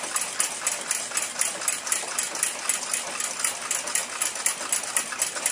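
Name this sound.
clock ticking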